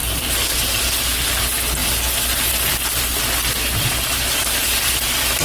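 Diced chicken breast sizzling steadily in oil in a nonstick frying pan, with a few sharp clicks about five and a half seconds in.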